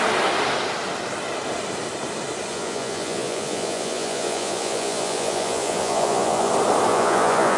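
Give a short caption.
Ocean surf.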